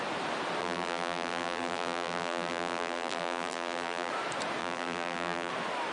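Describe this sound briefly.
Ocean surf breaking and washing up on a sandy beach, a steady rushing noise, with wind blowing on the microphone.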